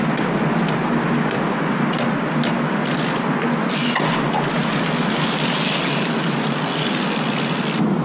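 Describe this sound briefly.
Trials bike being ridden and hopped on concrete: a series of sharp knocks as the wheels land, some with a brief metallic ring, with the freewheel buzzing between them.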